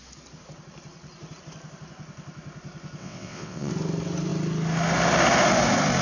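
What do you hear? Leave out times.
Diesel dump truck engine running close by.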